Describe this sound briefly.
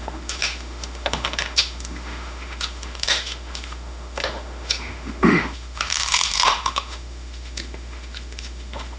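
Close-miked eating: a person chewing crab meat.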